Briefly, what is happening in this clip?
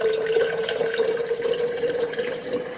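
Thin stream of reverse-osmosis filtered water from the filter faucet running into a glass jar, its pitch rising steadily as the jar fills.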